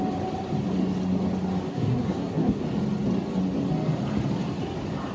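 Echoing indoor-pool din: swimmers kicking and splashing, over a steady low rumble with indistinct low pitched sounds coming and going.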